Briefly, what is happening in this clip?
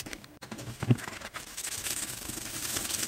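Steel blade of a draw knife being rubbed with an abrasive stick in continuous back-and-forth scraping.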